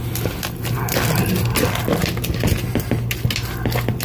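Metal fork stirring tuna salad in a ceramic bowl, with irregular light clicks and knocks of the fork against the bowl, over a steady low hum.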